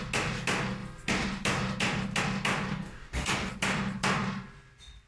Sound from a blacksmith hitting metals with hammer.